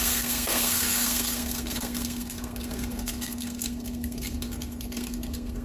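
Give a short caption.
Seasoning shaker jars being shaken over raw pork chops, with the rustle of plastic-gloved hands.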